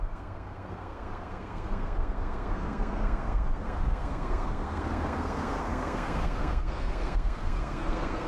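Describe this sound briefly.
Street traffic with cars passing, over a steady low rumble.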